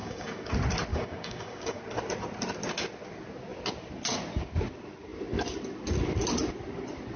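Hand ratchet clicking in short irregular runs while loosening a steel bolt, with one sharp, much louder click about four seconds in.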